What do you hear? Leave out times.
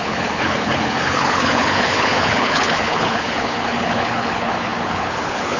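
Steady outdoor traffic noise, a constant wash of road rumble.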